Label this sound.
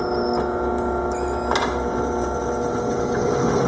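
drill press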